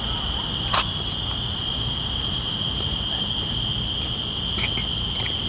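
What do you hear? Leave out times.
Steady high-pitched insect chorus, several tones held at once without a break.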